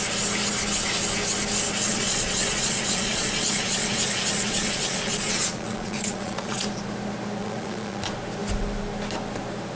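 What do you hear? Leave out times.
A gauze pad rubbed repeatedly along a bare aluminum beam, wiping conditioner off the freshly abraded surface.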